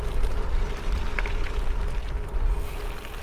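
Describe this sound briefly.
Gravel-bike tyres rolling over a gravel road with wind on the microphone: a steady rushing noise with a deep rumble and scattered small clicks of loose stones.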